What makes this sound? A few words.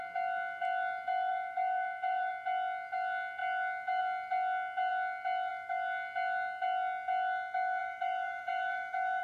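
level crossing bell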